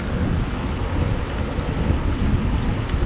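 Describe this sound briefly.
Wind buffeting the microphone: a steady, gusting low rumble, with a few faint clicks.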